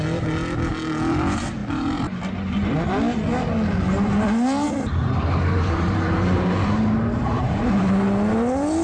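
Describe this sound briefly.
Drift cars' engines revving hard and dropping back again and again as the throttle is worked through a slide, sometimes with more than one car heard at once, over tyre squeal and skidding noise.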